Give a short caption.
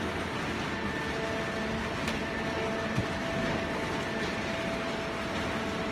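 Hydraulic horizontal waste paper baler running: a steady machine drone with a pump whine.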